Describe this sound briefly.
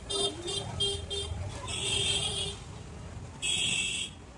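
Vehicle horns honking in street traffic.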